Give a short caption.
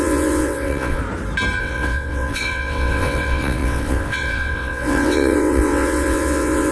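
Steam locomotive Alco No. 18's chime whistle sounding the grade-crossing signal: two long blasts, a short one and a long one. Under it the train rumbles along with clicks from the rail joints.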